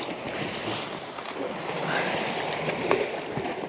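Sea water washing and lapping against shoreline rocks, with wind on the microphone and a couple of faint knocks.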